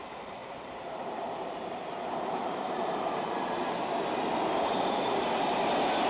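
Los Angeles Metro Red Line subway train approaching through the tunnel into the station, its rumble and wheel noise growing steadily louder, with a steady tone coming in near the end.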